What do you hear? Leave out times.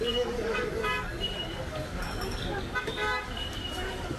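Busy street ambience: people talking.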